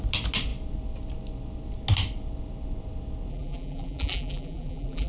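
Computer keyboard keys clicking: about six separate keystrokes, unevenly spaced, over a low steady room hum.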